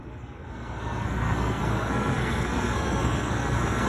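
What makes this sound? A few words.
traffic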